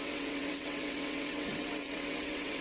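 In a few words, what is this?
bird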